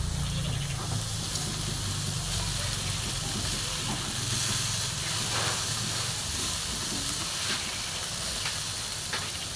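Beef sizzling steadily on a charcoal grill, with a few faint clicks of metal tongs as the meat is turned.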